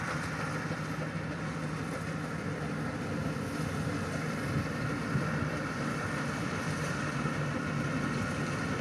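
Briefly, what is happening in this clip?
Rice combine harvester running steadily as it cuts and threshes rice, growing gradually louder as it comes closer.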